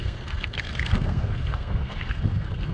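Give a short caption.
Wind buffeting the microphone over a low rumble, with water slapping and splashing against the hull of an outrigger fishing canoe at irregular moments.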